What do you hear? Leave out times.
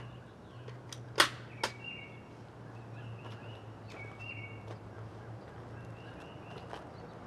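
A single 300 Blackout rifle shot, firing a 230-grain cast lead bullet into ballistic gel.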